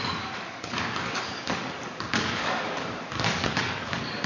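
Basketball bouncing and thudding on a hardwood gym floor, a string of sharp knocks ringing in the hall, with a few short high squeaks.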